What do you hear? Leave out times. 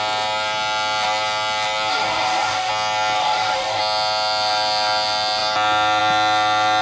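Electric hair clippers buzzing steadily as they cut short hair on the back of the head and neck, with small shifts in pitch now and then.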